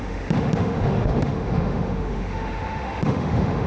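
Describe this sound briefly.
Aerial firework shells bursting overhead.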